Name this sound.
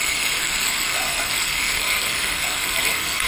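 water splash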